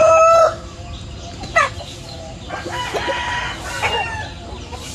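A rooster crowing, its drawn-out final note ending just under a second in, followed by softer scattered clucks and calls from the flock.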